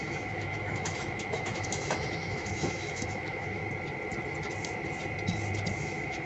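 Foil-backed origami paper crinkling and crackling in short bursts as hands fold an edge strip and press it flat. Under it runs a steady background hum with a thin high whine.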